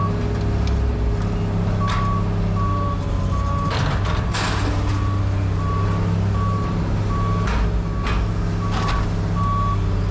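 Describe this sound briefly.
Diesel engine of a scrap-yard material handler running steadily.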